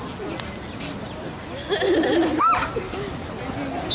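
Distant voices calling out across a soccer field. About two and a half seconds in comes one short shout that rises and falls in pitch, the loudest sound.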